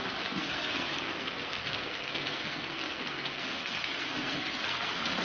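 Hornby OO-gauge model train running on its track: a steady rolling hiss of wheels on rail, with many small, fast clicks.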